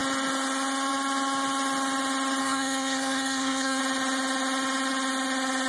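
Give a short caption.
Power drill boring into brick mortar beside a wall vent hood.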